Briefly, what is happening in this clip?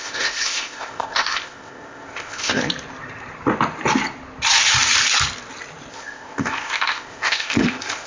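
Cardboard shipping box being opened and unpacked by hand: irregular rustling and crinkling of bubble wrap and plastic packaging, with scattered knocks of the box and contents on the desk.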